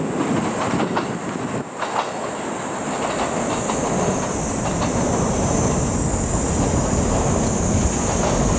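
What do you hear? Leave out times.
A JR Kyushu 787-series electric limited-express train running past. Its wheels clatter over rail joints and points.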